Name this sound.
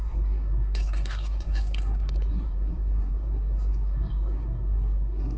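falling debris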